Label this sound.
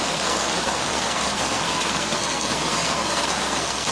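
rain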